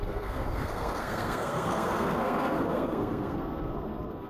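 Formation of Alpha Jet jet trainers flying past overhead: the jet noise swells to a peak about two seconds in and then fades away.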